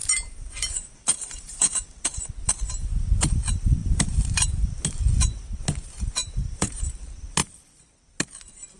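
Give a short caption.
Metal digging blade chopping into hard, stony soil around a shrub's roots.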